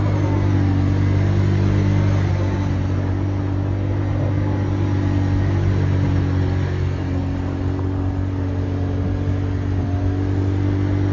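Can-Am Outlander ATV engine running at steady, held revs as the quad circles in loose dirt.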